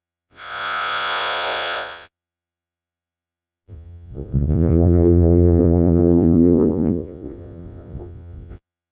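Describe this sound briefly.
Scuba diver breathing through a regulator underwater.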